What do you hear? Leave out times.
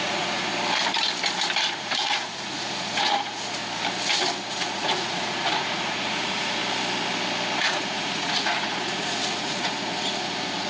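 JCB 3DX backhoe loader's diesel engine running steadily while the backhoe digs, with repeated clusters of sharp clicks and knocks from the arm and bucket working in the soil.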